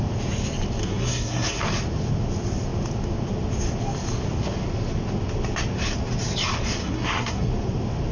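Pages of a spiral-bound paper planner being turned by hand: a handful of short, soft paper swishes and rustles, spread unevenly, over a steady low room hum.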